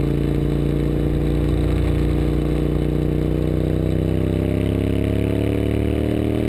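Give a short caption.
Suzuki SV1000S 90-degree V-twin engine under way at motorway speed, with wind and road noise.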